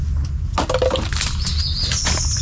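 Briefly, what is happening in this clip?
Plastic bottles and dry debris being handled and pulled from brush: irregular crackling, snapping and crunching throughout.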